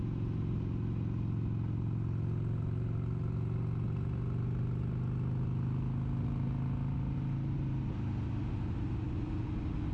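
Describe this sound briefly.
1996 Harley-Davidson XLH883 Sportster's air-cooled V-twin engine running at road speed, a steady exhaust note whose pitch shifts a couple of times.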